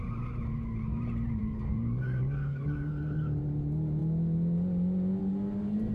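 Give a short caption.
Opel Astra GSi's engine revving up and dropping back through the gears as it is driven hard around a tight circuit, heard from inside the car. Tyres squeal again and again through the corners.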